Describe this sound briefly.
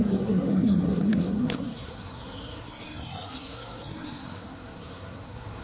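Outdoor countryside ambience.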